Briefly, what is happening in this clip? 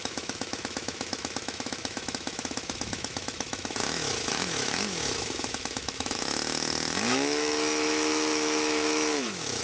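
Saito FA-82a four-stroke glow engine with an APC 14x7 propeller on a test stand, running with fast even firing pulses.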